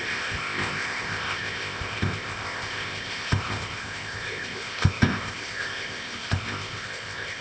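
Seibu 2000 series side destination roll sign cycling through its displays: the motor-driven film winds through the sign with a steady low hum and scattered light clicks and ticks.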